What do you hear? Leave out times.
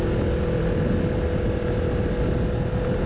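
Aprilia Tuono V4 Factory's V4 engine running at high revs on the move, heard on board with heavy wind rush on the microphone. The pitch holds nearly level with small rises and falls.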